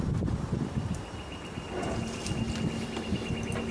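Green Expert 1/3 HP submersible sump pump switching on under water: a faint steady motor hum comes in about a second or two in and keeps running. It sits over low wind rumble and a few knocks.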